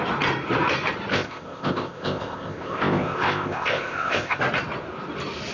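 Freight coal hopper wagons rolling past at close range, their steel wheels and coil-sprung bogies clattering and knocking irregularly over a weak, loose railway track, several sharp knocks a second over a steady rumble.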